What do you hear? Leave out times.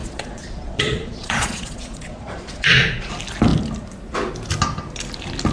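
Kitchen knife chopping onions on a plastic cutting board, irregular knocks of the blade against the board.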